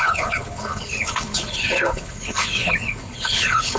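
Kampung chickens, young birds among them, peeping in many short falling chirps and giving a few low clucks as they feed, with scattered sharp taps.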